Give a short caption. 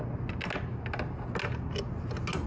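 Scattered metal clicks and clinks from a steel spark plug socket and extension bar, holding a new spark plug, knocking against the engine as the plug is fed into the plug hole and threaded in by hand.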